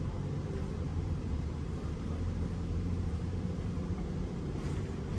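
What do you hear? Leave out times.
City bus engine and drivetrain running as the bus pulls away from a stop, heard from inside the passenger cabin: a steady low drone with road noise.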